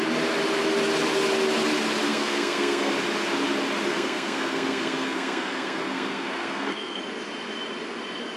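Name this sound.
traffic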